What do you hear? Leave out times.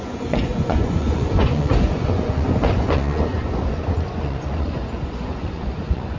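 Hiroshima Electric Railway low-floor articulated tram running on street track, its wheels clacking over rail joints and points, with a steady rumble.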